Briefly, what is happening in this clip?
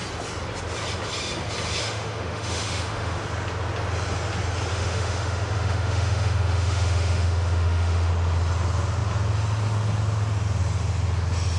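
Diesel train running past, its engine droning low and steady.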